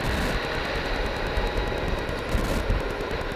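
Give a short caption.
Honda Gold Wing motorcycle cruising at road speed, heard from the rider's seat.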